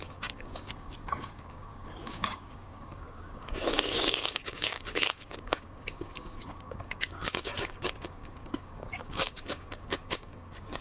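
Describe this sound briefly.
Close-miked crunching and biting on pieces of raw marinated crab: shell and legs crack in many small sharp clicks as they are chewed and gnawed.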